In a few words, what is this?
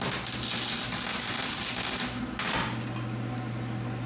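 welder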